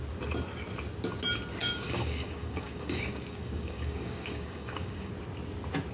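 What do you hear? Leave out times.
Metal fork clinking and scraping against a glass bowl as instant noodles are twirled.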